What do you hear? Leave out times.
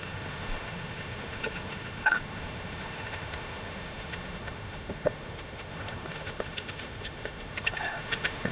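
Sparse sharp knocks of a machete blade against a coconut shell as the husk is trimmed off.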